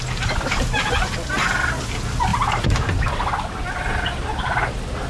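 Domestic poultry calling in short, repeated bursts, with a single loud knock just before the middle.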